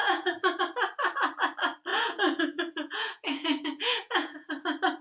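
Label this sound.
laughter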